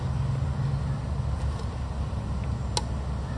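Steady low rumble in the background, with one sharp click about three seconds in.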